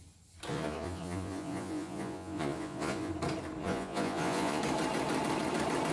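CNY E960 computerized embroidery machine starting to stitch a design after a short click. Its needle runs in uneven strokes at first, then settles into a louder, fast, even stitching rhythm about four seconds in.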